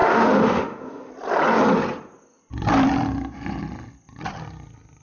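A recorded animal roaring: about five rough roars, the first the longest and loudest, the later ones shorter and fainter.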